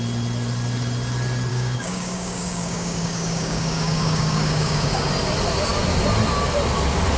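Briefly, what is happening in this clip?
Race truck's turbo-diesel engine heard from inside the cab at racing speed: its pitch climbs and steps down through gear changes.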